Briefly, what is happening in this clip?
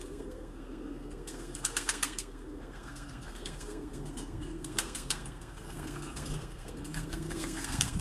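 Domestic pigeons cooing continually in a wire-mesh loft.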